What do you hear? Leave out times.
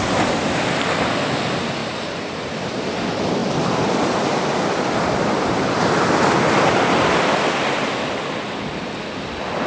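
Sea waves washing onto a beach.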